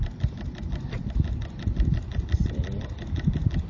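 A small machine running steadily, with a rapid run of clicks over a low rumble.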